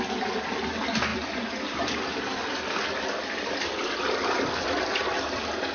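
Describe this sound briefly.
Water running steadily in a shallow sheet over a flooded tiled floor.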